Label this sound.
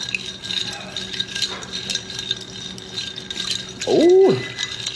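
ice in glass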